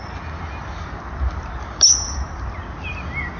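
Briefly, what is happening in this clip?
Birds calling: many short, high chirps all through, with a few sharper, louder calls, over a steady low rumble.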